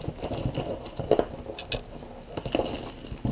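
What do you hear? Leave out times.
A sealed cardboard trading-card blaster box being opened by hand: faint crinkling of its plastic wrap and small clicks and scrapes as fingers pick at the seal and lift the flap.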